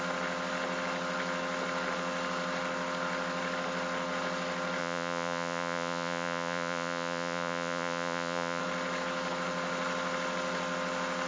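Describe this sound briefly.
Mercury 200 outboard motor running steadily at towing speed, a constant engine whine with a few steady tones, over a constant rush of water and wind.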